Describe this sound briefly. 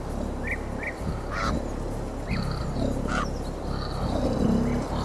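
Birds calling.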